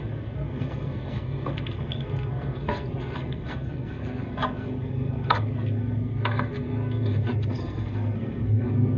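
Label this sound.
rumble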